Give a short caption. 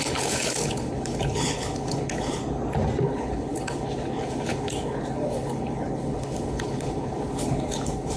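Close-up eating sounds: bread being chewed and pulled apart, with scattered sharp clicks.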